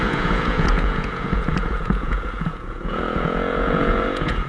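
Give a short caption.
2014 Honda CRF 250 dirt bike's single-cylinder four-stroke engine, heard onboard, revving hard and backing off over and over as it is ridden around a motocross track.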